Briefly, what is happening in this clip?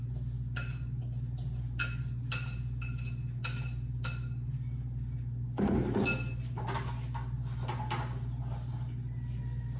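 Kitchen handling sounds: scattered light clinks of dishes and utensils over a steady low hum.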